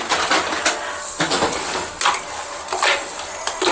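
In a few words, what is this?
plaster work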